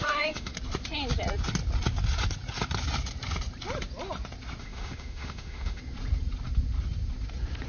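A horse trotting on sand arena footing: a run of soft, even hoofbeats.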